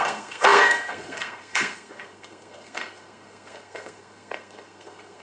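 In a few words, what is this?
mixing bowl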